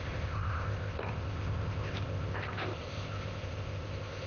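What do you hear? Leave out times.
JCB 3DX backhoe loader's diesel engine running with a steady low hum while the backhoe works, with a few sharp knocks from the bucket and soil being dumped into a tipper truck.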